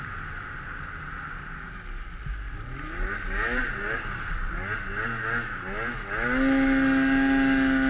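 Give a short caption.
Polaris Axys RMK two-stroke snowmobile engine in deep powder.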